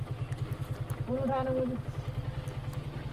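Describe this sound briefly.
Motorcycle engine idling with a steady, fast, even low pulse.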